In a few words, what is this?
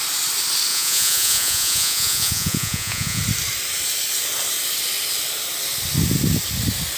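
sprayer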